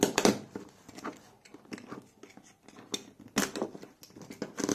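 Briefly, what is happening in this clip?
A utility knife slitting the packing tape on a cardboard box, with tearing, paper and cardboard rustling, and the flaps being opened: irregular ripping and scraping rasps in short runs.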